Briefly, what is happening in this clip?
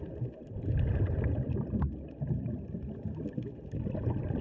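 Underwater sound of scuba diving: surging rumbles of exhaled bubbles and water moving past the camera housing.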